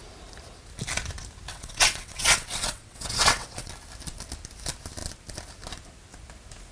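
A 2018 Donruss baseball card pack's foil wrapper being torn open by hand: several sharp rips between about a half and three and a half seconds in, then softer crinkling of the foil until about five and a half seconds in.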